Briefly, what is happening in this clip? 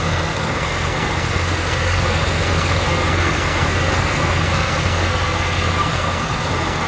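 Chevrolet 327 small-block V8 idling steadily and quietly, an even, unchanging idle.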